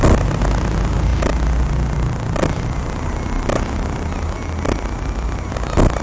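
Low, steady rumble of street traffic and wind on a body-worn camera's microphone, with a sharp knock repeating evenly a little less than once a second.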